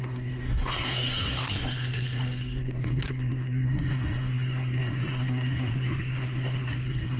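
Boat motor running steadily at trolling speed, a low even hum, with a short rustle about half a second in and a couple of faint clicks.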